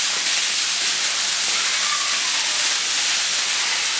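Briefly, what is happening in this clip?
A steady, loud rushing hiss with no rhythm or pitch, unchanging throughout.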